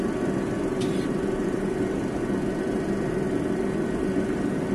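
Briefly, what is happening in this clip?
A steady hum runs under a handful of light clinks and scrapes of a stainless steel spatula against a wok as oil heats in it.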